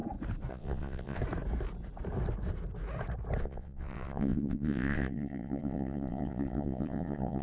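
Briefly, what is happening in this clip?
Muffled underwater rumble and water noise at a camera on the river bottom.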